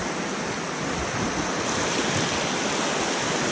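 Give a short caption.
Fast water of a rocky mountain trout stream rushing through a riffle: a steady, even rushing hiss.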